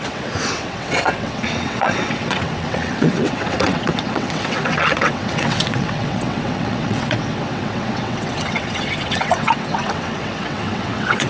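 Steady rain on the roof of a VW T5 camper van, heard from inside, with scattered clicks and knocks of things being handled; the sharpest knock comes about halfway through.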